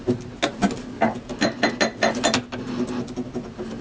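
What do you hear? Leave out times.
Metal plumbing fittings and an adjustable wrench clinking and clicking as a toilet cistern's water connection is taken apart.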